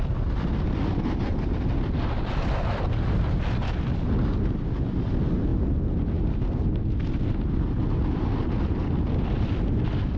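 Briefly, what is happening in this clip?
Wind rushing over the microphone of a snowboarder riding downhill, a steady low buffeting.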